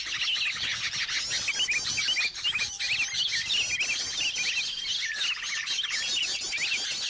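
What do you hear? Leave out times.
Loud, dense chorus of many overlapping sooty-headed bulbul calls, chattering without a break.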